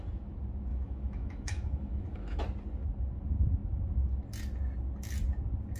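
Handling of a plastic torque-wrench kit: a couple of light sharp clicks as bits are picked from the tray, then two short scraping rustles near the end, over a steady low hum.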